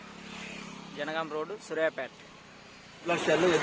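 People talking, with a short stretch of speech and then louder talk from about three seconds in, over a steady low hum.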